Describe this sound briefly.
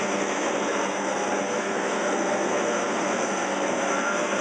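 Pet food extruder production line running: electric motors driving the screw feeder and extruder, a loud, steady mechanical whine and hiss with constant tones that does not change.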